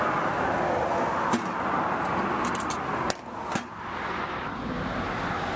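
A few sharp metallic clicks from tongs and the hinged lid of a stainless steel hot dog cart's steam pan, over a steady hiss of outdoor background noise that drops out briefly about three seconds in.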